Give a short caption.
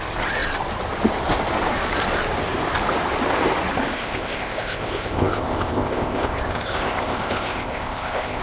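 Small waves washing and splashing against jetty rocks, a steady rushing hiss, with some wind on the microphone.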